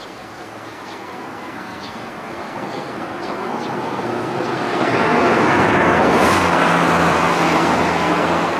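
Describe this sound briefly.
Road traffic passing.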